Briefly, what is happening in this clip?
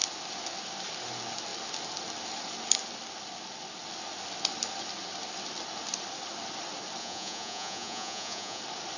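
Egg omelette frying in hot oil in a wok: a steady sizzle.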